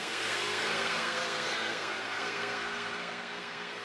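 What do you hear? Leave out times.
Street traffic.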